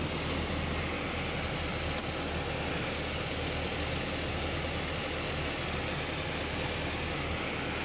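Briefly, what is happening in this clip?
Piper PA-28's piston engine and propeller droning steadily, heard from inside the cabin in flight.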